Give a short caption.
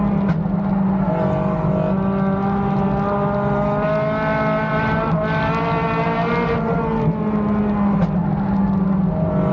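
Lightning 4 class race car's engine heard from inside the cockpit at racing speed.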